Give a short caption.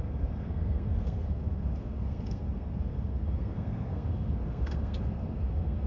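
Road vehicle driving along.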